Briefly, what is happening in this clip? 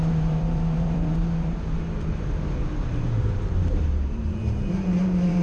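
Race car engine heard from inside the cockpit, held at steady high revs.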